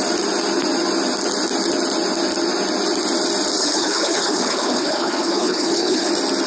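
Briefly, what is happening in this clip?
DC TIG welding arc running steadily at about 70 amps: an even hiss and hum while filler wire is fed into the puddle.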